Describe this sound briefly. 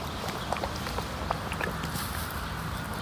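French bulldog snuffling at the water's edge: a few short, faint snuffles.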